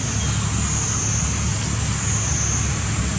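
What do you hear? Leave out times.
Steady outdoor background noise.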